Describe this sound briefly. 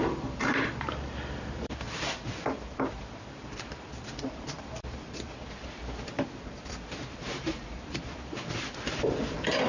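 Fabric scissors snipping notches into the curved seam allowance of a sewn waterproof-fabric apron, clipping the curves so the seam will lie flat when turned. Short, sharp snips at irregular intervals.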